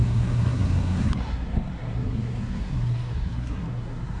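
Steady low hum of a motor-vehicle engine running close by, with street traffic noise; the hum drops back about a second in.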